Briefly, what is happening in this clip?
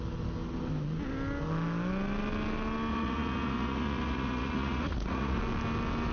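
Motorcycle engine accelerating.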